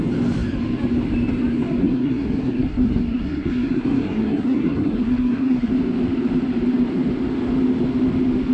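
Polregio regional passenger train running along the line, heard from inside the carriage: a steady, loud rumble with a constant low hum.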